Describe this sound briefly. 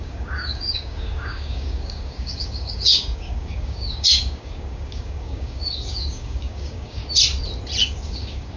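Small songbirds calling around a seed feeder. High chirps run throughout.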